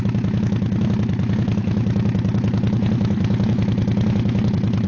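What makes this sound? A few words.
motorcycle exhaust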